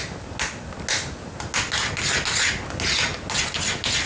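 A metal utensil mixing mascarpone and whipped cream in a glass bowl to get the lumps out. It clicks sharply against the glass about twice a second, irregularly, with a soft scraping through the cream between the clicks.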